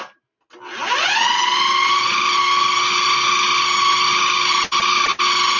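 Food processor motor stops for a moment, then starts again with a rising whine and runs steadily, chopping a thick filling with little liquid in it. It cuts out twice, briefly, near the end.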